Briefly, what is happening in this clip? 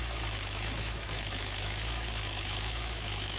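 Backhoe loader's diesel engine running.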